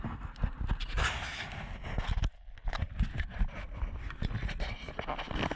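Handling noise on a GoPro Hero7 as it is moved and turned: irregular knocks, clicks and scraping against the camera body.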